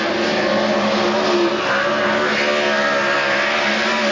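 Dirt late model race car's V8 engine running hard at speed on a qualifying lap, its note rising and falling a little as the car goes through the turns.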